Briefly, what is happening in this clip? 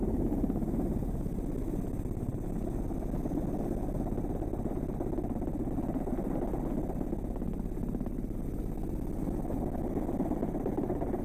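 Helicopter running on the ground at close range, its turbine and rotor making a loud, steady noise with a heavy low rumble that does not change.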